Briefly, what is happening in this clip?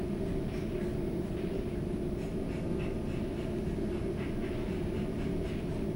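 A steady low rumbling drone.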